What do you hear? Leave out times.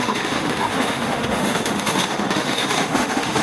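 A wooden gravity cart rolling down a gravel road, its wheels making a steady noise on the stones that grows a little louder as it comes close, with the footsteps of people running alongside.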